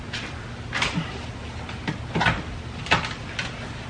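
A handful of short rustles and scrapes as self-adhesive foam insulation is handled and pressed up against a car's bare roof panel, over a steady low hum.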